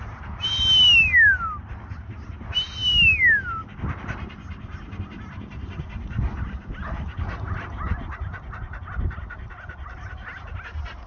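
Two long whistle commands to a working sheepdog, about two seconds apart, each held on a high note and then falling steeply. After them there is only faint wind noise.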